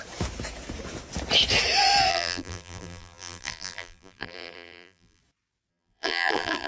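A hand slapping and patting a small long-haired terrier's rump on bedding: rustling and pats, with the dog's breathy sounds and a short falling whine about one and a half seconds in. After a brief hush, a short pulsing pitched sound comes near the end.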